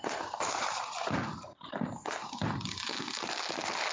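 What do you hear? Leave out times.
Fireworks and firecrackers going off.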